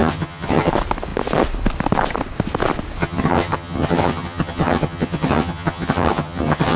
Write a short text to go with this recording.
snow walk, the city, the country & me: january 6, 2016